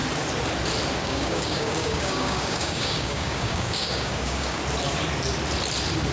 Maribor, Zitna ulica - rain tunnel resonance
strange metallic effects as the falling rain resonates in a carport tunnel into a new building's countryard
Maribor, Slovenia